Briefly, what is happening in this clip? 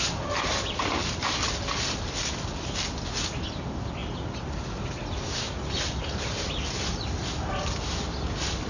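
Village morning outdoors.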